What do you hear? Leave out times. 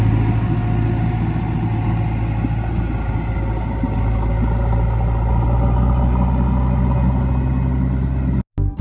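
Diesel engine of a JCB backhoe loader running as the machine drives over a rough field track.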